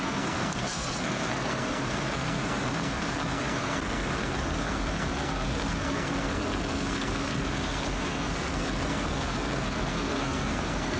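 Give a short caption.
Cotton factory machinery running loudly and steadily: a continuous mechanical din with a steady low hum underneath.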